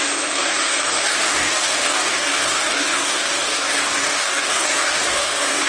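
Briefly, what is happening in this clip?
Steady rush of stream water spilling over a low concrete weir and trickling among rocks, with a couple of faint clicks.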